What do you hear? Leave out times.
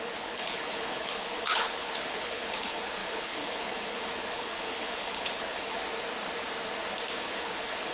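Scattered computer mouse clicks and a few keyboard key taps, about ten in all.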